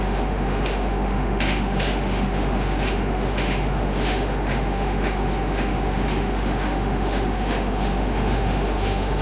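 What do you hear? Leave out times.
Two people eating egg rolls: scattered small clicks and soft squishing sounds of chewing and handling the rolls, over a steady low hum.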